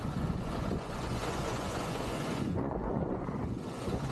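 Wind rushing over the action camera's microphone and skis scraping over hard-packed snow during a fast downhill run. The hiss eases for about a second just past the middle.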